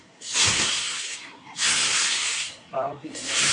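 Compressed-air blow gun blasting air through a small carburettor jet in repeated hissing blasts, each about a second long with short gaps between. The air is clearing dirt from the jet's fine holes after a petrol wash.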